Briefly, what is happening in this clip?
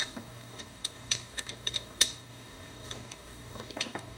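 Adjustable steel wrenches clicking and knocking against a brass pressure-washer quick-connect fitting as it is tightened onto its threaded mate.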